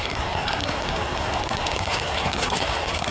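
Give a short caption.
Newly lit campfire of birch bark and thin twigs crackling: many small sharp pops over a steady hiss.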